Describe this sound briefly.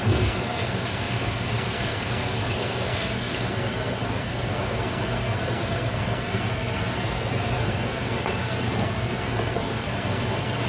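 Large pot of water at a rolling boil, a steady bubbling noise over a low hum.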